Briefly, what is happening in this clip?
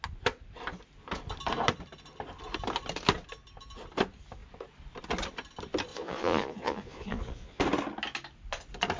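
Hand tools and hands working on the plastic casing of a Singer sewing machine: irregular clicks, knocks and scrapes of a screwdriver on screws and of plastic being handled and pried.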